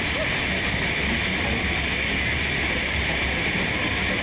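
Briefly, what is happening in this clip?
Steady rush of wind and churning water around a tour boat.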